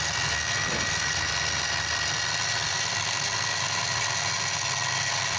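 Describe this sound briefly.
Harbor Freight 44991 mini mill running steadily with a high whine as a 1/8-inch four-flute end mill plunges through and cuts a slot in aluminum.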